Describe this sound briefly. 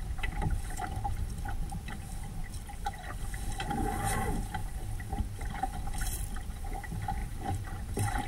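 Water sloshing and splashing against the hull of a small home-built SCAMP sailboat under way, in small irregular slaps, over a steady low wind rumble on the microphone.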